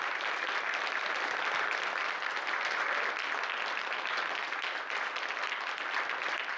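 A congregation applauding: many hands clapping together, dying down a little near the end.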